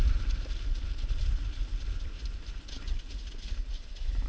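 Dog sled gliding over packed snow: the runners hiss and scrape steadily, with heavy low rumble from the sled's vibration and wind on the sled-mounted camera.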